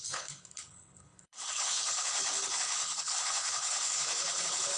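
Roasted peanuts rattling in a plastic sieve as it is shaken, a steady dense scratchy rattle as the roasting salt sifts out through the mesh. It starts abruptly about one and a half seconds in, after a few faint clicks.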